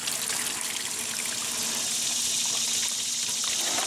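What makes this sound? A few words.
pouring water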